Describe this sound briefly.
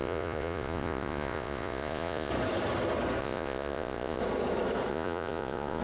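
Engine of the Brill railcar No. 121 running steadily as it pulls away along the track.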